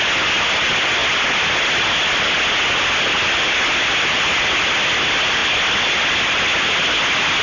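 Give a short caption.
Heavy hailstorm: hailstones and rain pelting the ground and surrounding surfaces in a loud, steady hiss without a break.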